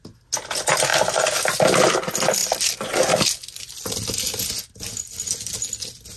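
Costume jewelry jangling and clinking: metal chains and hard framed pieces rattling against each other as they are lifted, handled and set down on the table. The clatter is loudest for the first few seconds, then goes on more softly.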